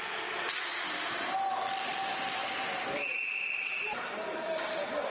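Ball hockey game sounds in an arena: repeated sharp clacks of sticks and ball against the boards, with players' voices. A steady high tone sounds for about a second near the middle.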